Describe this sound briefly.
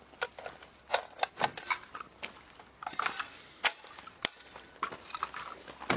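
Metallic clicks and rattles of a magazine-fed shotgun being handled and its action worked.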